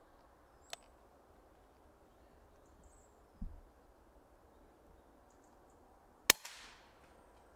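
A single shot from a moderated Daystate Mk4 pre-charged air rifle: one sharp crack about two-thirds of the way through, with a short tail after it. Before it, a faint click about half a second in and a soft low thump near the middle.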